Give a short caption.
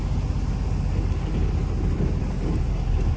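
Truck driving, heard from inside the cab: a steady low engine rumble with road and wind hiss over it.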